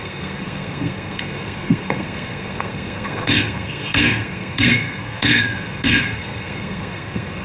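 Copper-headed hammer striking five times, evenly about two-thirds of a second apart, each blow with a short metallic ring: tapping a part home in the bore of a Komatsu SAA6D140E-5 engine water pump housing.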